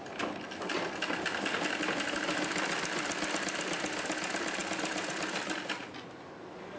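Sewing machine stitching cloth: a couple of light clicks, then from about a second and a half in a fast, even run of stitches for about five seconds that stops near the end.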